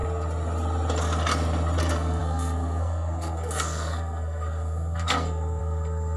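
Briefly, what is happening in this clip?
Hitachi Zaxis 48U mini excavator's diesel engine running at a steady pitch, under a steady higher tone, while the bucket scrapes and knocks against the soil several times as it digs and shapes the earth.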